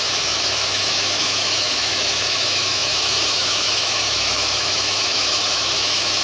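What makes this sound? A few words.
frying food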